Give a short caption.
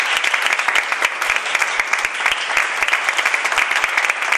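Audience applauding, many people clapping steadily after a sudden start.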